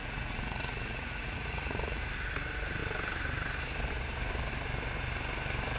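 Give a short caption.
Air ambulance helicopter on the ground with its engines running: a steady whine over a low hum that holds level throughout.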